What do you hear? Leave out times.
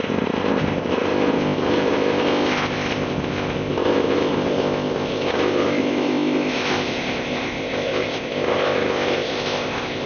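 Off-road motorcycle engine running as the bike rides a rough dirt trail, heard from a helmet camera, the revs rising and falling with the throttle.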